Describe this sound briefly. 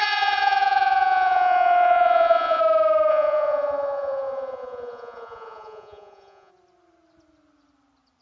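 HES 1200 siren sounding a test.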